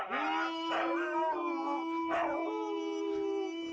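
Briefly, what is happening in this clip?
A husky gives a few short yips.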